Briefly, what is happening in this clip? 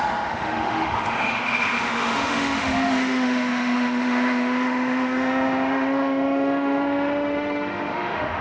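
BMW cars driven hard on a race circuit.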